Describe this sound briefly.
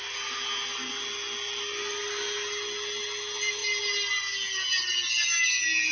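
Handheld corded rotary tool spinning up to a steady high whine.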